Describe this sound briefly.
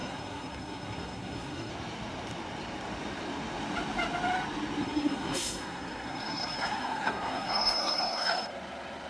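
British Rail Class 156 diesel multiple unit running into the platform, with a sharp hiss and a high brake squeal as it stops.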